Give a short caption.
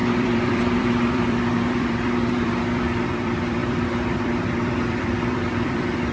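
Steady hum of laboratory equipment, a low drone with a few fixed pitches that never changes.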